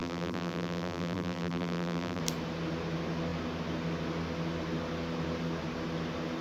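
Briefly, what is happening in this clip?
A steady mechanical hum holding several constant tones, with a few short sharp clicks of small Lego plastic pieces being handled and pressed together.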